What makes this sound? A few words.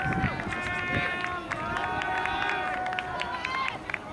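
people shouting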